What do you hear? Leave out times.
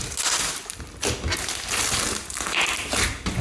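Hands squeezing, pressing and stretching a large mass of slime with foam beads in it: sticky crackling and irregular sharp pops.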